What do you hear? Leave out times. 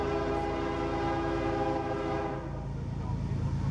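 CSX diesel freight locomotive's air horn sounding two long chord blasts over the locomotive's low engine rumble.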